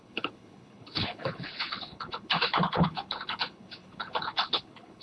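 Crinkling and crackling of clear plastic shrink-wrap and light cardboard handling as a sealed hockey card box is unwrapped and opened: dense, irregular clicks and crackles from about half a second in, thinning out near the end.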